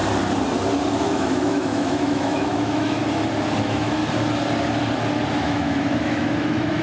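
Engines of a pack of dirt-track stock race cars running around the oval, a steady drone whose main note rises slowly in pitch.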